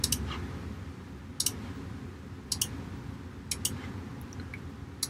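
Computer mouse button clicked several times, faint sharp clicks about a second apart with two in quick succession near the end, each click deleting an anchor point with the pen tool.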